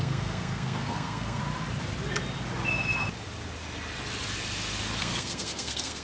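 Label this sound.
vehicle engine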